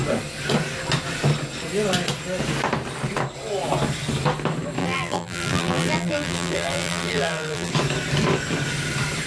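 Small radio-controlled combat robots clattering around a tabletop arena, with frequent sharp clicks and knocks as they bump into each other and the arena walls. People's voices can be heard over them.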